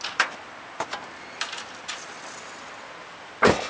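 Scattered clicks and knocks as the truck's steering is turned and the front steering knuckle with its new hub swings round, with one loud thump a little past three and a half seconds in.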